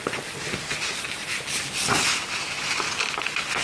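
A sheet of printed paper rustling and crinkling as it is handled, with a cluster of short scissor snips cutting into the paper near the end.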